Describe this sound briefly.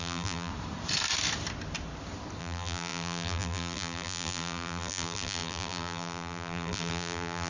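Small plastic Strandbeest kit parts clicking and clattering as they are handled and snapped onto each other with a twist: scattered light clicks.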